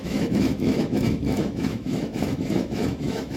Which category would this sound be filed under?
Sound effects > Objects / House appliances